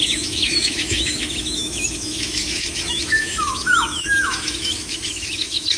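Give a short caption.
A flock of birds chirping and twittering rapidly throughout.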